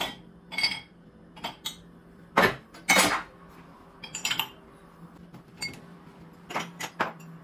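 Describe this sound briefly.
Dishes, glasses and cutlery clinking and knocking against each other and the dishwasher racks as a dishwasher is unloaded by hand, in irregular clatters throughout.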